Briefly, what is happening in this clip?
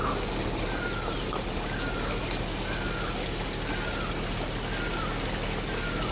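Forest birds calling.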